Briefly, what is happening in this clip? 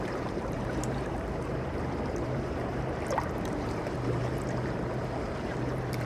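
Shallow river water flowing and rippling over rocks: a steady rush with occasional brief splashes.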